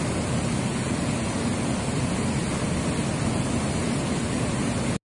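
Waterfall pouring over a stone ledge, a loud, steady rush of falling water. It cuts off abruptly near the end and gives way to a fainter rush of river water.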